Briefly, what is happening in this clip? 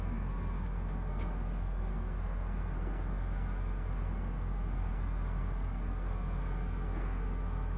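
Diesel engine of a New Holland wheel loader running at a steady idle, with an even, throbbing low rumble.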